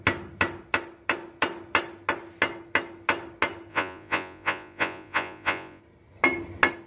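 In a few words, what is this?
hammering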